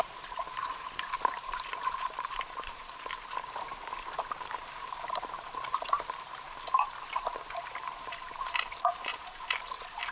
Underwater microphone in lake Baltys
Utenos apskritis, Lietuva, 7 May 2022